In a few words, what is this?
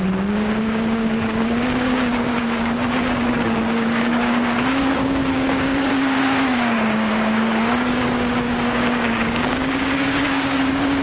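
quadcopter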